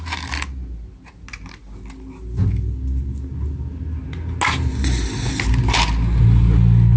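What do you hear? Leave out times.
Glass jar candle being handled on a wooden desk: small knocks, clicks and scrapes as its lid comes off and the jar is set down on a cork coaster.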